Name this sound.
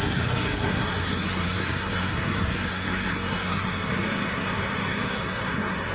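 vehicle engine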